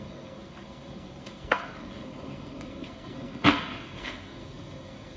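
Two sharp knocks about two seconds apart, the second louder and ringing briefly, over a steady low hum.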